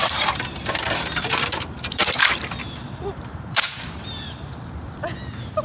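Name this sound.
cracks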